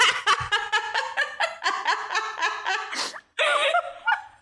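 People laughing: a long run of quick, rapidly repeated laughs, then a shorter burst about three and a half seconds in.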